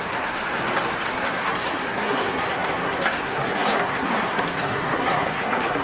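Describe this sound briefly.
International 445 conventional baler running off a tractor's power take-off: a steady mechanical clatter and rattle over the low, steady hum of the tractor engine.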